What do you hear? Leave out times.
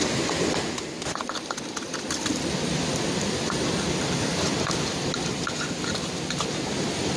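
Wooden pestle pounding chilies, garlic and salt in a wooden mortar.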